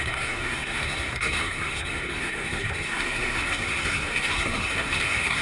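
Big Thunder Mountain Railroad mine-train roller coaster running along its track, a steady rumbling rattle of wheels and cars with a few faint clicks.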